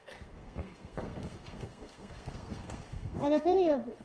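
A congregation sitting down in wooden church pews, making irregular knocks, thumps and shuffling. A voice starts speaking near the end.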